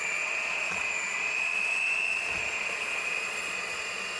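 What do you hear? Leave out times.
Betty Crocker electric hand mixer running steadily, its beaters shredding cooked chicken breast in a bowl. It makes a steady high whine that wavers slightly in pitch.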